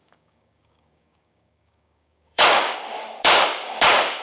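SIG P322 .22 LR pistol with a 4-inch barrel, fired unsuppressed with Winchester Wildcat ammunition. After a couple of seconds of quiet come three sharp shots in quick succession, about half a second apart, each with a ringing tail.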